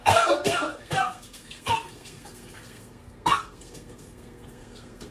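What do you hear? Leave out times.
A man coughing in repeated fits, each of several short, harsh coughs, with brief pauses between fits; the coughing comes from a bug in his throat. Shower water runs faintly underneath.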